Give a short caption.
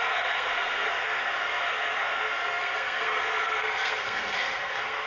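Diesel engine sound from a sound decoder in a model diesel locomotive, played through the model's own small speaker as it runs on the layout.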